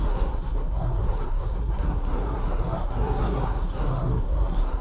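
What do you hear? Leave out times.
2022 Nissan Leaf electric car driving through heavy rain, heard from inside the cabin: a steady low rumble from the tyres and road, with the hiss of rain on the roof and windshield.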